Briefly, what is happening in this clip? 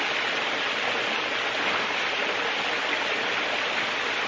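Creek water running steadily over a small rocky cascade into a pool, an even rushing with no breaks.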